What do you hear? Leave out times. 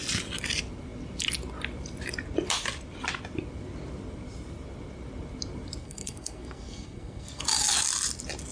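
Close-miked ASMR eating of a Beng-Beng chocolate wafer bar with a crispy rice-coated shell: scattered crisp crackles.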